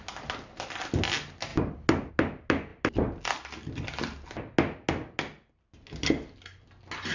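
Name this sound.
breaking resin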